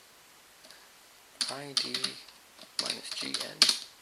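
A few computer keyboard keystrokes as a short command is typed, starting after about a second and a half of near silence. A man's voice speaks quietly over the typing.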